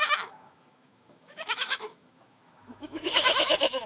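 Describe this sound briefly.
A goat bleating again and again, about nine short quavering bleats with brief pauses between them.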